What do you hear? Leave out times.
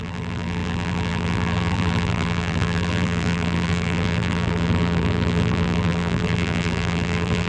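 Frick sawmill's big circular saw, driven by a 100-horsepower power unit, ripping a basswood log into a cant.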